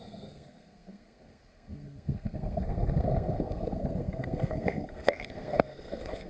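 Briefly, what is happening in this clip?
Scuba diver breathing through a regulator underwater.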